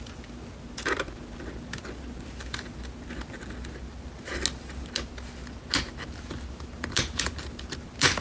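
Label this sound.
keycap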